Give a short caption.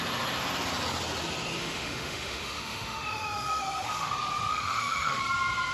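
Sirens of a fire engine and ladder truck wailing together, several sirens overlapping with long rising and falling sweeps in pitch over a low engine rumble.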